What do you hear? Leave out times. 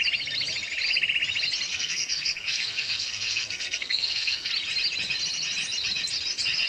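Small birds chirping densely and without a break.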